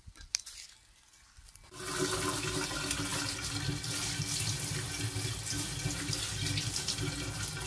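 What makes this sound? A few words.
water tap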